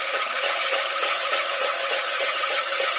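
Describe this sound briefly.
NEMA 17 stepper motor turning the belt-driven taping ring of a wire-harness wrapping machine, running steadily: a continuous mechanical whir with a faint steady whine and fine rapid ticking.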